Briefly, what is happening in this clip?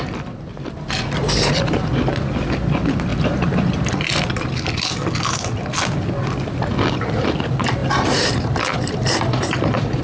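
Close-up eating sounds: irregular crunchy bites and chewing of fried chicken and curry instant noodles, over a steady low hum.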